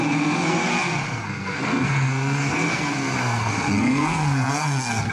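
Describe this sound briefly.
Rally car engines driven hard, one car after another, the pitch climbing and dropping again and again with gear changes and lifts off the throttle.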